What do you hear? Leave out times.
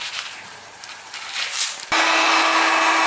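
A cloth rubbing and wiping over a bare steel axe head in short strokes.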